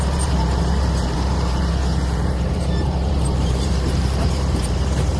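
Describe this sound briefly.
Bulldozer's diesel engine running steadily, a constant low drone.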